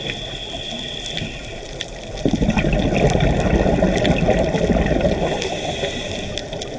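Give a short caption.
Scuba diver breathing through a regulator underwater.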